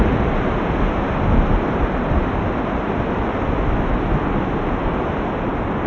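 Steady wash of surf breaking on a sandy beach, mixed with wind rumbling on the microphone.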